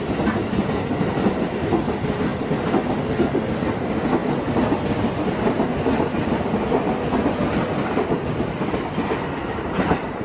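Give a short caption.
Electric commuter train pulling out of the station.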